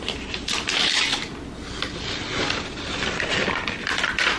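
A new iPad Air being handled, with sharp irregular clicks of fingernails on its aluminium back and the crinkly rustle of the protective wrap being peeled off. The loudest click comes near the end.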